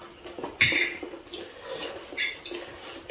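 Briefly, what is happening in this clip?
Cutlery clinking quietly against plates a few times while people eat.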